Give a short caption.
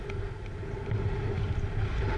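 A snowboard slides and carves over packed, groomed snow while wind rushes over the microphone.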